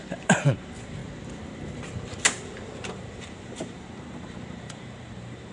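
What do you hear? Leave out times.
Handling noises of someone climbing into a truck cab: a few short knocks and rustles.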